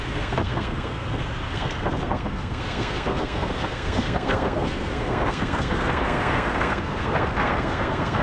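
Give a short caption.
Steady wind rush on the microphone of a moving motorcycle, with the Honda Super Cub C125's single-cylinder four-stroke engine and exhaust running underneath at an even cruising speed.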